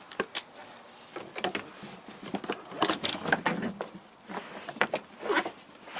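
Heavy rubber floor mat being peeled up off the floor and rolled back by hand: irregular scrapes, rustles and soft knocks, with louder scrapes around the middle and near the end.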